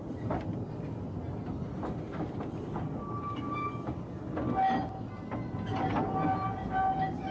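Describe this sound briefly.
A narrow-gauge train's open carriages running along the track: a continuous rumble with clicks over the rail joints, and short high squeals from the wheels coming again and again.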